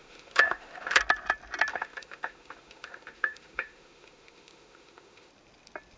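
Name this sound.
speargun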